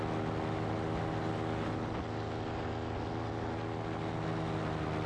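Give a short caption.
Small propeller engine of a light aircraft running steadily in flight, its pitch dipping and recovering a few times.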